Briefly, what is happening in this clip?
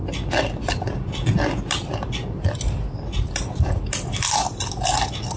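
A person biting into and chewing hard white slate clay, with irregular sharp crunches throughout.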